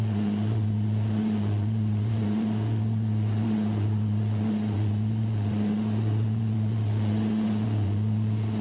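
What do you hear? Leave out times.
Cabin drone of a BAe Jetstream 31's Garrett TPE331 turboprops and propellers during the climb after takeoff.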